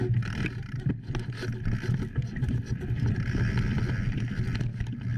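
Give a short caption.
Mountain bike ridden fast along a trail covered in dry leaves, heard from a camera mounted on the rider: tyres rolling through the leaves, the bike rattling and knocking over bumps, and wind rumbling on the microphone.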